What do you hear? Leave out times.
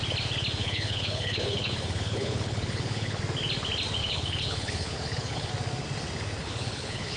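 Animal calls.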